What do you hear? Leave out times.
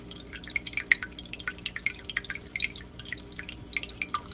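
Turtle tank water trickling and splashing in a constant, irregular patter, like a filter outflow or bubbles breaking the surface, over a steady low hum from the tank's pump.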